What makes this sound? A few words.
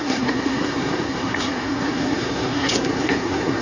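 mechanical hum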